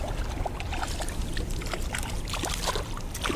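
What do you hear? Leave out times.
Hooked trout splashing at the water's surface near the bank as it is reeled in, a run of irregular small splashes.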